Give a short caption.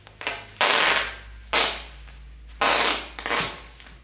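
Brown packing tape pulled off the roll again and again in short, harsh rips as it is wound around a bubble-wrap parcel, with crinkling of the plastic wrap between pulls.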